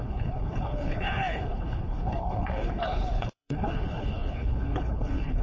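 Distant shouting and talking from players across an open field, over a steady low rumble of wind on the microphone. The sound cuts out completely for a moment just before three and a half seconds in.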